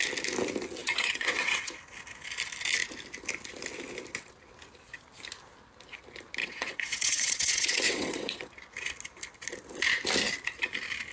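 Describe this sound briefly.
A utility knife blade slicing through a dry bar of soap that has been scored into a grid, the tiny soap cubes crumbling off.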